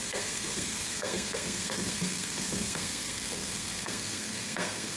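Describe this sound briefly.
Chicken hearts sizzling steadily in oil in a non-stick frying pan on a turned-down gas flame.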